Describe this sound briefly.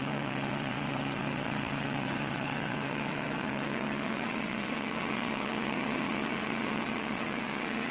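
Warm Tecumseh Snowking single-cylinder engine on a Snapper snowblower running steadily after a pull start.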